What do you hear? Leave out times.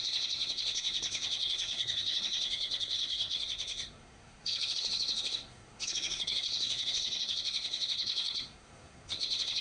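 Lovebird ngekek.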